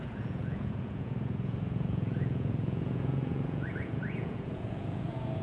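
Diesel locomotive engine rumbling steadily as it approaches over the station switches, getting louder in the middle, with a few short bird chirps above it.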